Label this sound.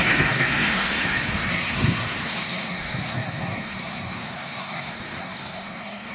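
car engine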